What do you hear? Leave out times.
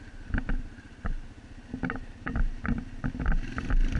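Small off-road vehicle engine running under throttle, heard from a helmet-mounted camera over wind, with frequent knocks and rattles from the rough, rocky ground.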